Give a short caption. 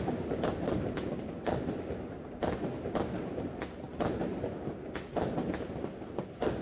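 Fireworks going off all around.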